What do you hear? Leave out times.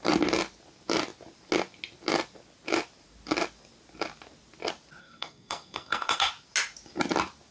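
Close-miked biting and chewing of a dry slab of Peschanka chalk.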